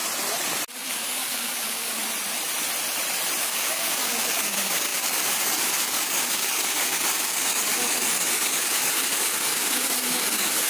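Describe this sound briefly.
Small rock waterfall running at a low, cold-season flow: a steady rush of water falling over rock ledges into a pool.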